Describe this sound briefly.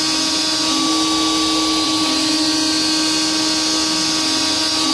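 DeWalt DWP-611 trim router, at speed setting 2, running as the spindle of an X-Carve CNC machine. Its 1/8-inch carbide two-flute endmill is dry-cutting a roughing pass in 6061 aluminum, a steady high whine with cutting hiss.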